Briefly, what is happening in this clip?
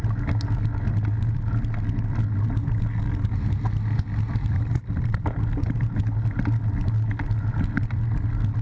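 Steady rumble of wind and ride vibration on a bike-mounted camera as a cyclocross bike runs over bumpy grass, with frequent small rattles and knocks from the rough ground.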